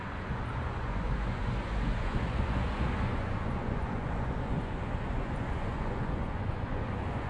berlin, bülowstr, under rail bridge close to the station